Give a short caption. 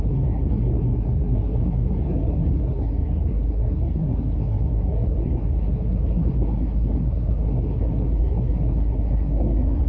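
Car ferry's diesel engine droning steadily, heard from inside the passenger cabin.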